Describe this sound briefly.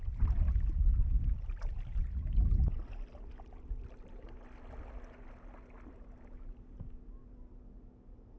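Kayak paddle strokes splashing in the water over heavy wind buffeting the microphone.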